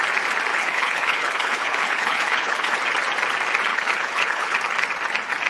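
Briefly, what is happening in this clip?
Audience applauding steadily.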